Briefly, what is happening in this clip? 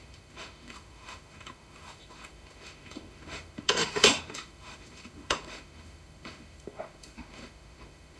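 A metal spoon clinking and scraping on a plate as it scoops up cucumber salad, with soft close-up chewing between.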